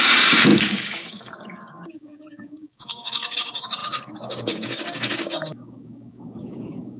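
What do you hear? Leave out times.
Bathroom-sink faucet running at full flow, a steady hiss of water pouring into the basin and splashing into a small metal cup under the spout.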